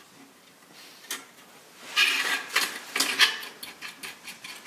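Circuit boards handled and slotted together: a scrape and rustle about two seconds in, then a run of small, light clicks.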